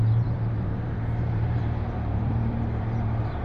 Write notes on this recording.
Ta'Zuta quarry, operates a ready mixed concrete batching plant and a hot asphalt batching plant, ambience from above, (SD702, DPA4060)